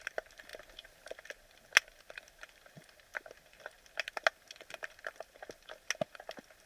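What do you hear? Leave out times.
Underwater sound picked up by a camera submerged in a crab net: a steady, dense crackle of sharp irregular clicks, some much louder than others, over a faint hiss.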